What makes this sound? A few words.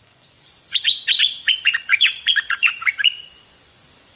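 bulbul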